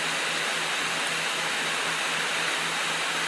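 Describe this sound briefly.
Steady hiss with a low hum underneath, unchanging throughout, with no other sounds.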